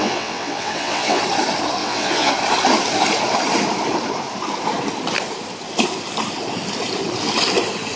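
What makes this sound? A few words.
sea waves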